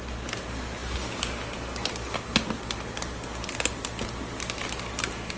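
Plastic fish-shipping bag crinkling and crackling as it is handled and lifted out of a cardboard box, in irregular sharp crackles over a steady low hum.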